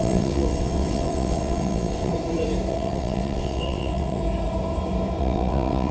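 Dhaka Metro Rail MRT Line 6 electric train running along its track, heard from inside the carriage: a steady rumble with a constant hum.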